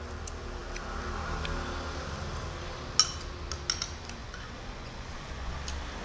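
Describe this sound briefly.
Eating sounds: scattered small clicks and a metal spoon clinking against a glass bowl.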